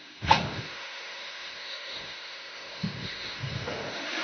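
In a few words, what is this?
hammer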